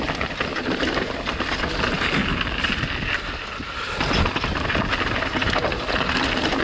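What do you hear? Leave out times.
Mountain bike riding a rough trail: rumbling wind on the microphone and tyres rolling over rocky ground, with a constant clatter of knocks and rattles.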